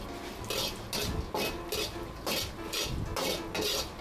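A metal ladle scraping and knocking against a wok, roughly once a second, stirring dried chilies and Sichuan peppercorns in oil over low heat to infuse the oil with their aroma.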